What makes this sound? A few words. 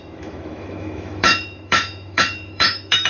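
hammer on anvil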